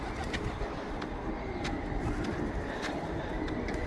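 Feral pigeon cooing, with regular footsteps on stone steps.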